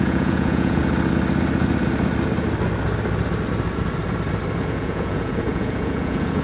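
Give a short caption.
Yamaha Road Star's V-twin engine running steadily as the motorcycle rides along, heard from the rider's seat.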